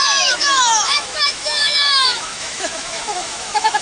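High-pitched shouting voices at a football match, long strained calls that bend in pitch for the first two seconds or so, then fading to a few fainter calls.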